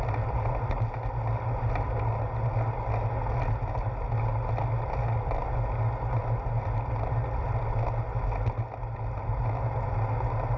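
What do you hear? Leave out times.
Steady rumble of wind and road vibration picked up through a handlebar-mounted GoPro Hero 4 as a bicycle rides along a concrete path, with small clicks and rattles scattered throughout.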